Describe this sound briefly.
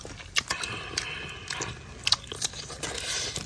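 Two people biting and chewing crispy fried chicken feet, with irregular crunches, bone cracks and wet mouth sounds throughout.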